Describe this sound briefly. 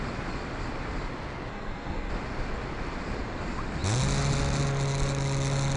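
Steady rush of air over a model airplane's onboard camera while it glides with the motor off.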